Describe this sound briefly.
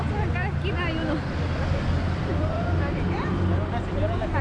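City street sounds: road traffic running, with people talking in the background.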